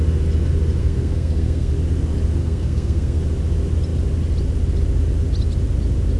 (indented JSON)
{
  "title": "Green Ln, Malton, UK - Combine harvesting ...",
  "date": "2017-08-21 12:00:00",
  "description": "Combine harvesting ... plus the movement of tractors and trailers ... open lavalier mics clipped to sandwich box ...",
  "latitude": "54.13",
  "longitude": "-0.55",
  "altitude": "81",
  "timezone": "Europe/London"
}